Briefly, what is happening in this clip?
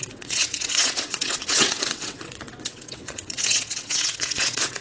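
Foil trading-card pack wrappers of 2019 Topps Star Wars Skywalker Saga packs crinkling and tearing as the packs are ripped open by hand, in irregular bursts of crackle.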